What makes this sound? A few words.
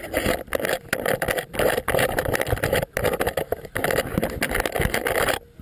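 wind and water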